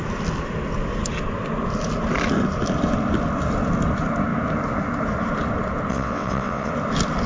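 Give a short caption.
Loose rock and gravel shifting and clicking.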